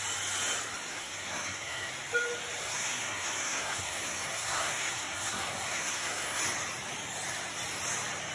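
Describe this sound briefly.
Several 1/8-scale electric RC truggies racing on a dirt track: brushless motors and drivetrains whining up and down in pitch as they accelerate and brake, with tyres scrabbling on dirt.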